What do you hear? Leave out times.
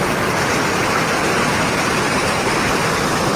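Fast-flowing mountain river rushing over boulders and through shallow rapids, a steady, unbroken wash of water.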